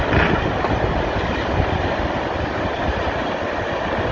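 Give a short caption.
Steady rumbling of a massive landslide as earth, mud and debris slide into the sea, churning the water.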